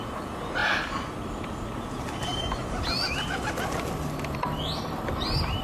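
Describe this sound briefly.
Garden birdsong.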